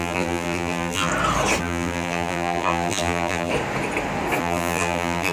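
Wet chewing of balut in chili sauce, with a wooden spoon clicking and scraping against a ceramic plate several times as it scoops up sauce.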